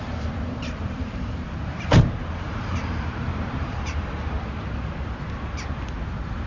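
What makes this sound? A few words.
car door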